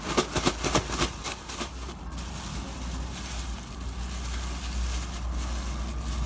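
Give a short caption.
Baked potato chips being shaken in a closed plastic bag to coat them in seasoning.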